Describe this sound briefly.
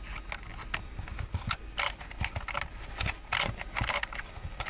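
Irregular plastic clicks, taps and scrapes from handling the opened housing and parts of a disassembled Bluetooth speaker.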